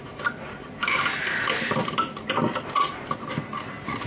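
Small metal parts of a variable-pitch propeller hub clicking and scraping as the pitch-control axle is worked down into the linkage by hand: a few sharp clicks, with a rubbing scrape from about a second in to near the end.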